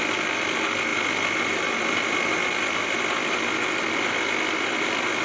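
Electric mixer grinder (mixie) running steadily with a stainless steel jar, its motor's whirr carrying a constant high whine.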